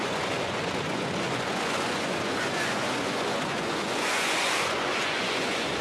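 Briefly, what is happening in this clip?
Loud, steady rush of wind buffeting the microphone at the open door of a small skydiving jump plane and in the exit, mixed with the plane's engine noise.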